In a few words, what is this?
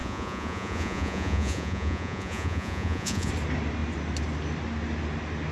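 traffic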